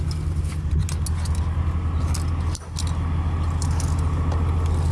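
A truck's diesel engine idling steadily under light metallic jingling and clinking of strap hardware and pins being handled. There is a single knock about a second in, and the sound dips briefly just before three seconds.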